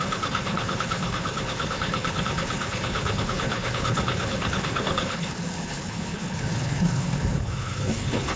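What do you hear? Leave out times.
Fly cutter on a CNC milling machine taking a light facing cut across a cold rolled 1018 steel plate: the single cutting tool strikes the steel every revolution, giving a steady, fast, rhythmic chatter over the spindle's running.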